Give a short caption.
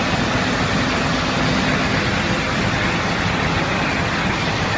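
Steady engine and street noise from fire trucks running at the scene, mixed with road traffic.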